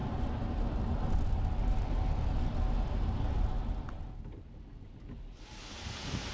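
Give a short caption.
Road noise heard inside a moving car: a heavy low rumble with a faint steady hum.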